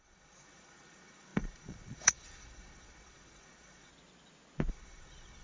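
Golf ball struck with a 5-wood off the fairway: one sharp click about one and a half seconds in, with dull thumps just before it and again near the end.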